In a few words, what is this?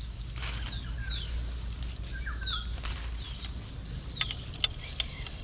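insect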